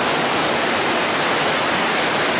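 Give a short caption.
The Rhine Falls at close range: a large waterfall's white water pouring over rocks, a loud, steady rushing noise with no let-up.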